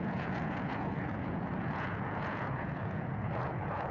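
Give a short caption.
Jet engine noise from a pair of JASDF F-15 Eagle twin-engine fighters flying past in formation.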